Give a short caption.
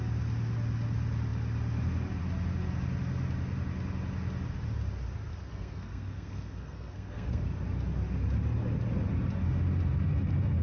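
Small passenger ferry's engine running, a steady low hum that steps up and down in pitch several times as the throttle changes.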